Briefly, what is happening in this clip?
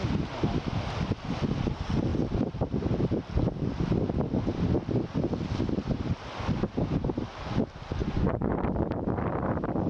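Wind buffeting the microphone: a loud, rushing rumble that swells and eases in uneven gusts.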